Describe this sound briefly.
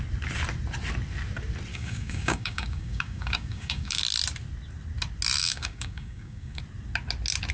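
Irregular small metal clicks, taps and scrapes of hand-work on a Porsche 996 Turbo spoiler's hydraulic lift unit: the aluminium housing being handled and a screw being turned into its bracket with a screwdriver.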